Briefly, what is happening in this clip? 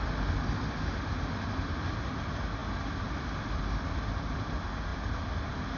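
Motorcycle riding at steady road speed, heard from a bike-mounted camera.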